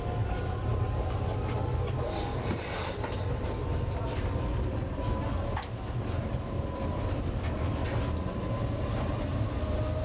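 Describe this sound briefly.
Tatra T4D tram running, heard from the driver's cab: a steady low rumble of wheels on rail, with a motor whine that glides up and back down in pitch as the tram gathers and loses speed. There are a few sharp clicks over the rails.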